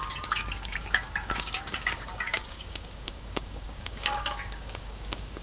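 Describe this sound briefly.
Wood fire crackling with sharp pops under an aluminium wok.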